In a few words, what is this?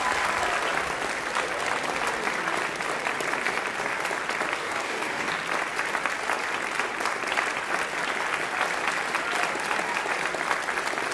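audience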